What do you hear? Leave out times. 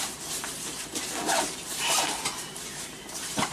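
Clothing and gear being handled.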